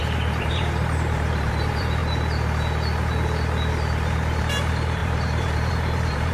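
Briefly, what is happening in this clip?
A dubbed vehicle engine sound running steadily.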